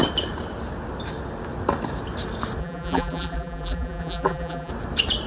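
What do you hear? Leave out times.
Tennis rally.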